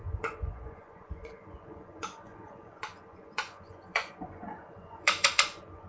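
Sharp, irregular clicks of a utensil knocking against a glass mixing bowl and a metal cake pan as thick mango cake batter is scraped out. Three quick clicks come close together near the end.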